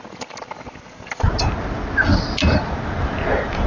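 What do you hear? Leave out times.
Plastic adapter of a banana-type wiper blade clicking faintly as it is worked onto the wiper arm's hook.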